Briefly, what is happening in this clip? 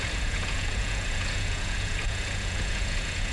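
Steady low rumble of the tug's engine as it moves the empty dump scow.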